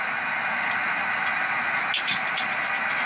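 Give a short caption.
Steady hiss of a compact heater running, with several sharp clinks and knocks from a bottle and a stainless steel mug of ice being handled on the table.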